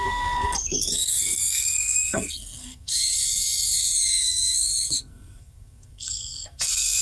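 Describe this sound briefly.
A small robot's 12-volt DC gear motors whine steadily as it drives forward.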